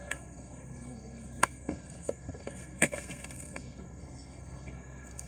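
Pot of mullet and tomato soup heating on a stove, with scattered short pops and clicks from the bubbling liquid, the sharpest about one and a half and three seconds in, over a steady high-pitched background drone.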